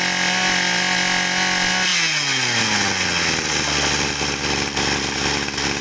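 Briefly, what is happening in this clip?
Maruyama 23cc two-stroke brush cutter engine running. It idles.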